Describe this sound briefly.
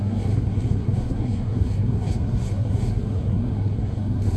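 Gillette Diplomat double-edge safety razor scraping through lathered stubble on the neck in a few faint short strokes, over a steady low hum.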